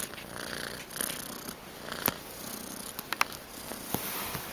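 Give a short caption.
Young gray tabby domestic shorthair cat purring steadily while being scratched around the head and neck.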